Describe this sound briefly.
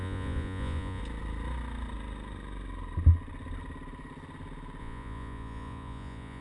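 Off-road dirt bike engines running steadily at low trail speed.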